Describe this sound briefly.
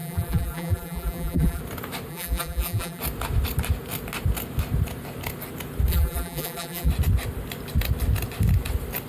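Irregular taps, knocks and scratchy rubbing from hands working a bowling shoe's sole against the Velcro sheet being glued to it, with masking tape being handled, over a low steady hum.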